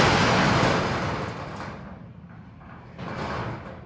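Corrugated metal roll-up door of a storage unit being pulled down shut, a loud rattle that fades over about two seconds, then a second, shorter rattle about three seconds in.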